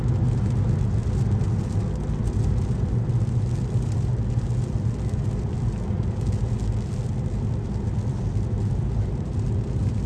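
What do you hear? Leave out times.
Steady road noise inside a moving car on a highway: a constant low drone from the engine and tyres under an even hiss.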